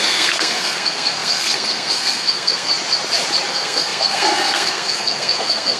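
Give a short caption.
An insect trilling steadily with a high, rapidly pulsing tone over forest ambience, with a few faint clicks.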